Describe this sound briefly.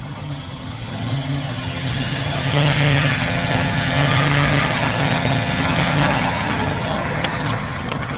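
UAZ Patriot SUV engine revving under load on a snowy climb, its pitch rising and falling, with tyres churning through snow.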